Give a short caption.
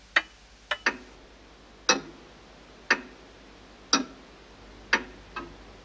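Antique clocks ticking.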